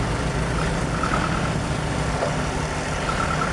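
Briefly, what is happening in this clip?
Diesel engine of a Mitsubishi light dump truck running steadily as the truck tips its load of soil with the bed raised, creeping forward.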